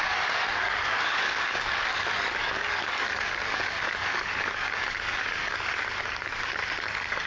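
Theatre audience applauding, densest in the first couple of seconds and then holding steady.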